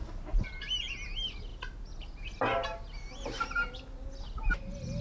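Farmyard birds calling: quick warbling chirps, with one louder, lower call from a chicken about halfway through.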